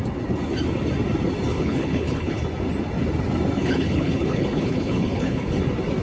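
Siemens Venture passenger coaches rolling past at speed close by: a steady rumble of wheels on the rails that grows slightly louder.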